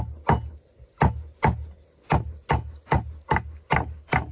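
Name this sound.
chopping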